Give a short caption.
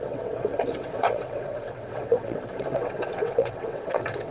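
Muffled underwater sound of a pool during an underwater hockey game: a steady wash with scattered sharp clicks and knocks from players, sticks and puck.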